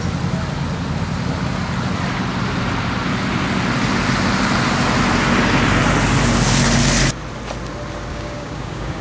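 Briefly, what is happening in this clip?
A car driving slowly on a snow- and slush-covered street, its engine and tyre noise running steadily.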